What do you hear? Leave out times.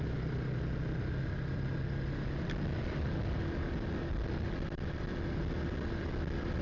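Motorcycle engine running steadily while riding along an open road.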